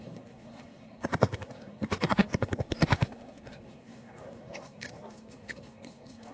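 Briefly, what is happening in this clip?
Moulding sand being pressed down by hand and scraped smooth with a small trowel in a wooden casting flask.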